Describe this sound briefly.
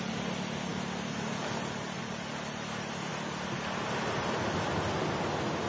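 Surf breaking and washing up a sand beach: a steady rushing noise that swells with each wave.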